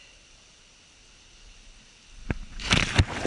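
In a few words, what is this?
splash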